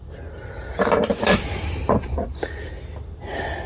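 A few light clicks and taps of metal-shafted, plastic-handled nut drivers being handled and swapped, the loudest about one and a half seconds in, followed by a short soft breathy hiss near the end.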